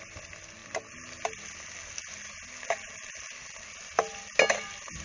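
Chopped onion sizzling in hot oil in an aluminium kadhai, just added to the pan. A metal spatula stirs it, scraping and knocking against the pan a few times, loudest about four seconds in.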